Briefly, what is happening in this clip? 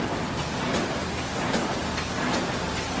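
KOTEN G460B multi-station paper assembling machine running, a steady mechanical clatter with many quick clicks from its feeding stations.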